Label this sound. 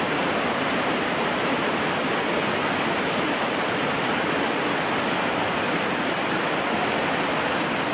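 stream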